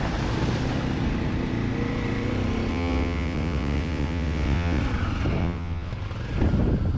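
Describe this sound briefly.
Dual-sport motorcycle engine running steadily while riding a gravel track.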